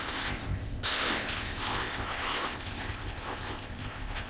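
Masking paper and tape being handled on a panel being prepared for paint: a dense crinkling rustle that gets louder about a second in and keeps up, unevenly.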